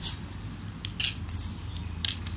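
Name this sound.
hand tools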